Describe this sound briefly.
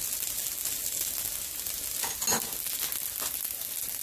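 Dosa sizzling in oil on a hot black pan, the sizzle starting as oil is drizzled from a spoon over it, with a few sharp metal clinks.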